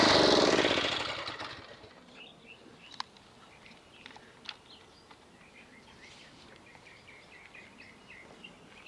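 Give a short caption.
Pressure washer running steadily.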